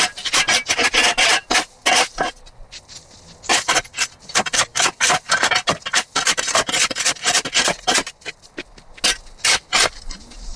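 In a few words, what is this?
shovel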